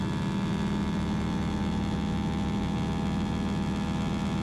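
AT-6 Texan's nine-cylinder radial engine and propeller droning steadily in formation cruise, heard from inside the cockpit as an even, muffled hum with no high end.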